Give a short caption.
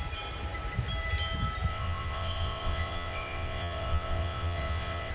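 Wind chimes ringing, several notes struck at irregular moments and ringing on over one another, above a low rumble that swells and eases.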